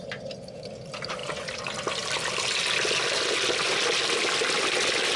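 Hot oil in a propane turkey fryer pot sizzling as a whole turkey is lowered in: scattered crackles at first, then a hiss that swells over a couple of seconds into a loud, steady, spitting sizzle.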